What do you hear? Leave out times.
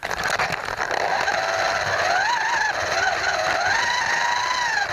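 Scalextric slot car's small electric motor whining as it laps the track, heard on board the car, its pitch rising and falling with the throttle.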